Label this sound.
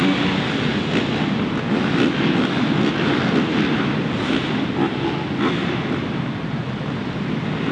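motorcycle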